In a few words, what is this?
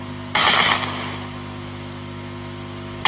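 gunshot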